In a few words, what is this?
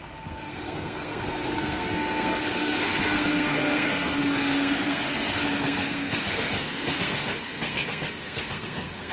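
freight train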